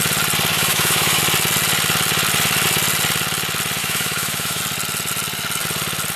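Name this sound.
rotary tiller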